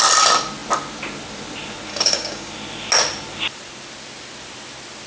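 Metal screw lid of a glass jar of instant yeast being twisted off: a short scraping clatter with a ringing note, then two sharp, high clinks about a second apart as metal taps the glass.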